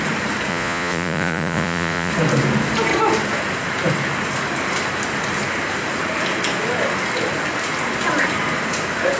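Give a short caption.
Steady rain falling, an even hiss throughout.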